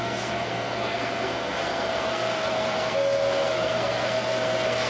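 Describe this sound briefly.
Electric train standing at a platform, heard from inside the car: a steady low hum and a steady high whine from the running onboard equipment.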